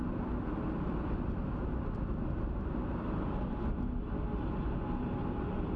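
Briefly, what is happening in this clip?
Steady road noise inside a car cruising at highway speed, with a faint steady hum under it.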